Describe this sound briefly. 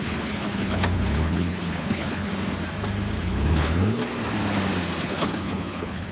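Jeep TJ engine revving in repeated surges, its pitch rising and falling again and again, as it works up a rocky off-road climb.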